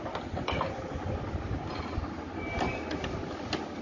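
A few light clicks and taps as hands handle the plastic and metal parts around the needle plate, bobbin cover and presser foot of a Brother LX27NT sewing machine, over a steady low background rumble.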